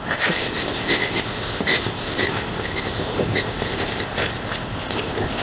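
A microfiber cloth wiping dried polish residue off a car's painted hood: faint, irregular rubbing and short scuffs of cloth on paint.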